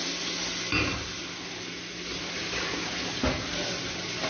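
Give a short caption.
Pork steak simmering in its soy marinade in a covered pan, a steady sizzling hiss. A few sharp knocks and clinks cut through it.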